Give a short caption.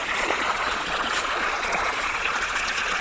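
Pumped irrigation water gushing out of a pipe outlet and rushing along an earthen field channel, a steady splashing flow.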